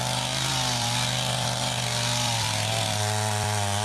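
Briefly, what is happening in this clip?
Two-stroke gasoline chainsaw running at high revs while cutting through a very large log. The engine note dips and picks back up several times as the bar works in the cut.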